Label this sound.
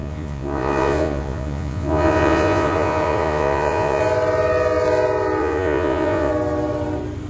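train horn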